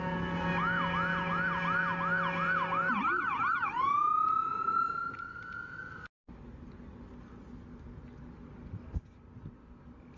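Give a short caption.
Emergency vehicle siren: a slow falling wail.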